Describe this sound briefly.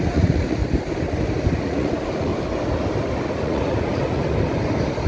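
Wind buffeting the microphone over the steady rush of surf breaking on a rocky shore.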